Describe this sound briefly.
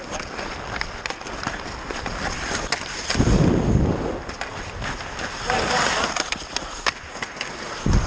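Ice skates scraping and carving on the ice.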